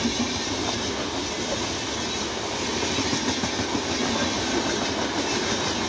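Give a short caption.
Rajdhani Express hauled by a WAP-7 electric locomotive, approaching and passing at speed.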